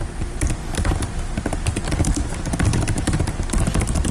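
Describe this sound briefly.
Typing on a computer keyboard.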